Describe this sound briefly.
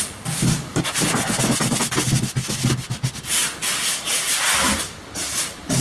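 Brush and rag strokes spreading wood finish over a plywood sheet.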